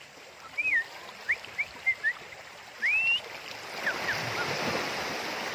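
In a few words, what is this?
bird, waves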